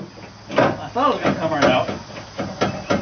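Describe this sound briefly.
Irregular knocks and clunks of plastic and metal parts being tugged and rattled as a stuck part is worked loose from the front end of a pickup truck.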